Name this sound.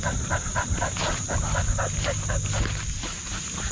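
dog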